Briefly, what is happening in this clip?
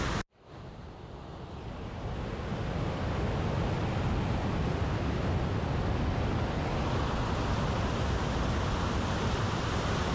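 Fast, turbulent river rapids rushing in a steady, loud roar of white water.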